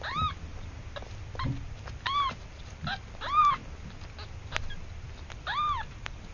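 Newborn Ragdoll kittens mewing while nursing: about five thin, short mews, each rising and falling in pitch, with faint clicks between them, as the kittens jostle for a teat.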